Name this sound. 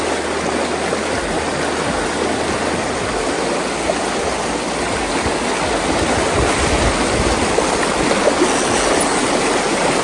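river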